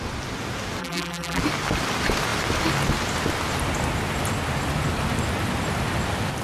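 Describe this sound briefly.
Steady heavy rain falling, with scattered sharp drop ticks on hard surfaces.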